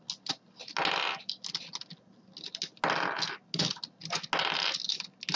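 Hard plastic clicking and rattling of a Rubik's brand 4x4 cube being taken apart: edge and corner pieces snapping out of the twisted outer layer and clattering onto the desk. The clicks come irregularly, with longer rattles about half a second in and again around two and a half seconds in.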